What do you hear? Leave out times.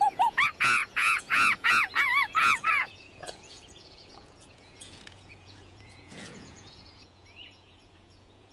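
A monkey calling.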